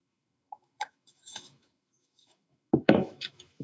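Handling of paint-mixing tools at a metal paint tray: a few light clicks, then a burst of louder knocks and clatter about three seconds in.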